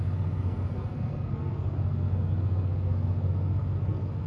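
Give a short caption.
Steady low hum of E26-series Cassiopeia sleeper coaches standing at the platform with their on-board equipment running.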